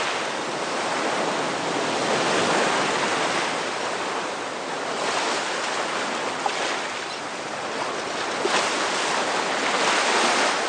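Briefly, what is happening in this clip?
Gentle surf breaking on a sandy beach: waves wash in and recede.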